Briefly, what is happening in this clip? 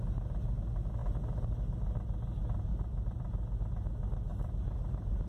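Dodge 318 V8, converted to throttle-body fuel injection run by a Megasquirt MS2, idling steadily just after starting from cold, heard from inside the pickup's cab. It is running a little rich on the cold start.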